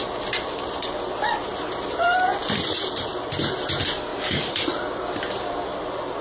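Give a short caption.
A small white puppy and a Chihuahua mix playing on a tile floor.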